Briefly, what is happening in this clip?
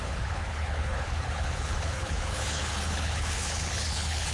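Wind buffeting the microphone as a steady low rumble.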